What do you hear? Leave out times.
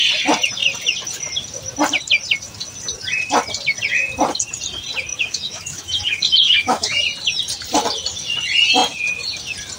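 Birds chirping and calling in the background over a steady high-pitched whine.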